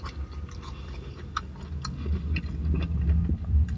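Person chewing buttery fried cheese curds with the mouth working wetly: faint, scattered smacking clicks over a low steady hum.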